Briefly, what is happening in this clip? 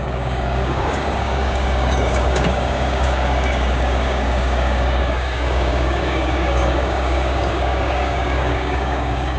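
Heavy diesel engine machinery of a Cat excavator digging and loading a dump truck, running steadily with a deep low hum. A few sharp knocks and clanks come through along the way.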